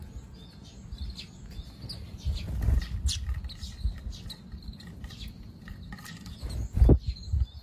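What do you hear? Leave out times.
Eurasian tree sparrow pecking at sunflower seeds in a clay dish: many quick sharp clicks and taps of beak on seed husks and dish.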